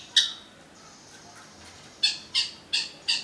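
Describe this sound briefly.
Long-tailed shrike (cendet) giving a long series of short, sharp, harsh call notes.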